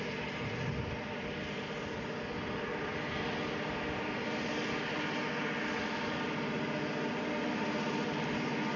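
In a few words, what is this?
diesel locomotive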